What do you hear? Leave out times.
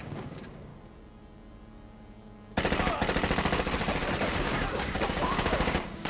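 Automatic gunfire from a film gunfight, in long rapid bursts.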